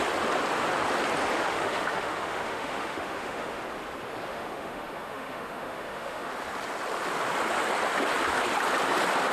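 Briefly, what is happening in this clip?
Choppy lake water splashing and lapping around an open canoe.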